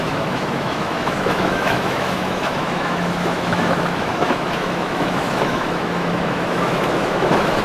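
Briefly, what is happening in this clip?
Boat engines running steadily at slow speed, a low hum, with water splashing and wind noise over it.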